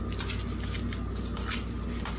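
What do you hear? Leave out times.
Gloved hands turning raw chicken thighs over on a metal sheet pan: a few faint, scattered taps and ticks over a steady low hum.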